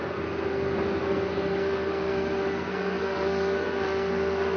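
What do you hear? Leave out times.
Daewoo 175 LCV crawler excavator's diesel engine running under load: a steady drone with a strong constant tone that swells slightly now and then.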